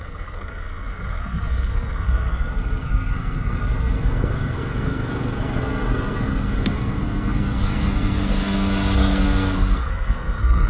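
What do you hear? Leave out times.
Motorcycle riding along at road speed: wind rushing over the on-bike microphone over a low engine drone.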